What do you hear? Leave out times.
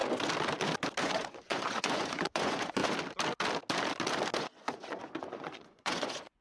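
The hard plastic body of a Power Wheels ride-on toy being smashed and thrown about on asphalt: a rough, continuous run of cracks, knocks and scraping.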